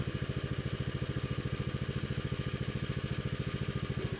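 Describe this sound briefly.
Economy Power King garden tractor engine started.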